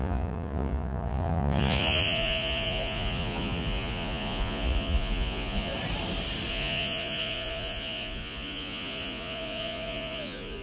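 A small electric motor is switched on about one and a half seconds in and spins up to a steady whine. It runs at an even pitch for about eight seconds, then is switched off and winds down near the end.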